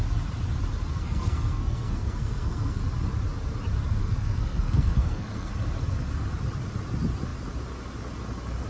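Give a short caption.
A car driving along a road: a steady low rumble of tyres and engine, heard from the moving vehicle.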